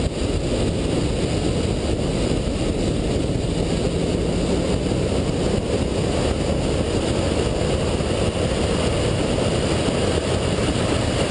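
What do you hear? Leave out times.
A 2007 Ford Shelby GT500's supercharged 5.4-litre V8 at a steady cruise on track, mixed with heavy wind and road rumble. The rumble stays steady, with no revving or gear changes.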